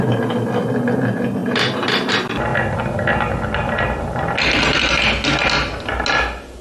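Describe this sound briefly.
Marbles rolling and clattering along a wavy-grooved wooden marble-run track, with clicks as they knock against the wood and each other. The sound comes in several runs separated by quieter gaps.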